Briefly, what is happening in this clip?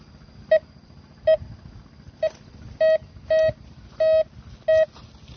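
Metal detector beeping, signalling a buried metal target.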